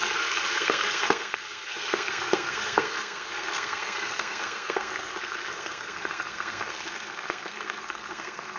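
Freshly washed kohlrabi greens sizzling in hot oil with asafoetida in a pressure cooker as they go in. The sizzle starts loud and eases slowly, with scattered sharp crackles.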